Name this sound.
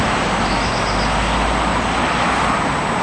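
outdoor ambience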